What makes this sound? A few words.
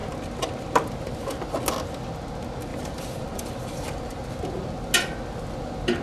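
wire connectors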